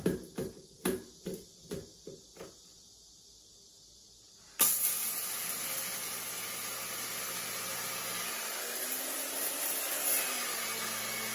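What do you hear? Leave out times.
A series of plastic clicks and knocks.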